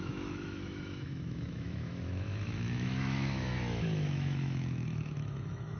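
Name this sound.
dirt bike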